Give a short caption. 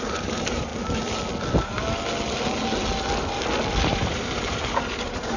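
Riding noise from a Gotway MSX electric unicycle going fast down a dirt trail: steady wind and tyre rumble, with a faint thin motor whine that shifts in pitch and an occasional knock from bumps.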